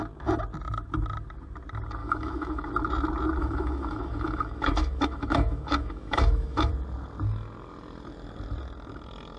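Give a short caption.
Honda Cub 90's small single-cylinder four-stroke engine running under way, heard from a camera mounted low on the bike with heavy wind rumble on the microphone.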